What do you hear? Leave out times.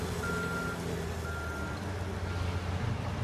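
Caterpillar 980 wheel loader working a pile in repeated cycles: the heavy diesel engine revs up and settles, with a high whine that climbs as it revs.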